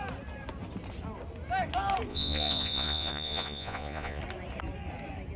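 A whistle blown once in a single steady blast of about a second and a half near the middle, the sign that the play is over. Voices call out on the field around it.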